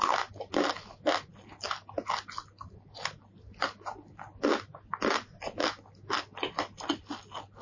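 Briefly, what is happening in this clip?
Close-miked eating: a long run of crisp crunching bites and chewing of raw green vegetables and crispy fried fish.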